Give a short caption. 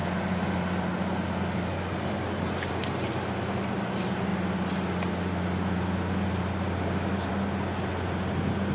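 Ship engines droning low and steady as a container ship is manoeuvred in to berth with a tug, over a steady hiss.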